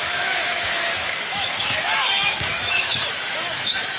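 A basketball being dribbled on a hardwood court over steady arena crowd noise, with a few short knocks.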